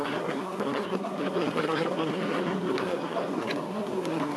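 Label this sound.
thunder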